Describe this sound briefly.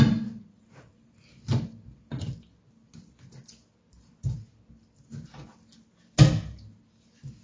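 Chef's knife knocking against a plastic cutting board while cutting into raw chicken drumsticks: a series of irregular knocks.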